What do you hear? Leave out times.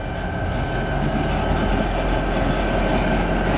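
A single CSX diesel locomotive running light past at close range.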